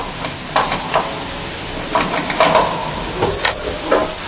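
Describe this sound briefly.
1955 Hävemeier & Sander lift car travelling in its shaft: a steady low hum with irregular clicks, knocks and rattles.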